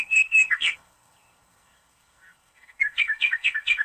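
High-pitched bird-like chirping in two quick runs of about five or six chirps a second: the first ends about a second in, the second starts near the end, slightly lower in pitch.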